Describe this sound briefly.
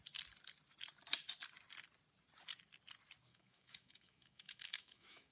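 Scattered clicks, knocks and rustles of an old upright vacuum cleaner and its power cord being handled, with no motor running.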